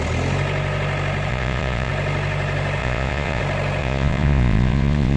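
Thermo King trailer refrigeration unit running with a loud, steady engine-and-fan noise over a low hum, as it pumps the refrigerant gas back into its collection point after being stopped.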